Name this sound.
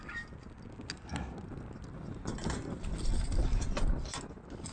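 tongs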